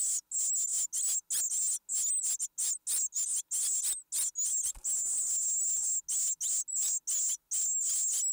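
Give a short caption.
Great tit nestlings begging for food: a loud, high-pitched, rapid chatter that runs almost without a break.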